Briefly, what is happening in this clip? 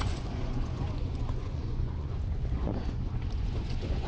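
Steady low rumble of a fishing trawler's diesel engine mixed with wind buffeting the microphone.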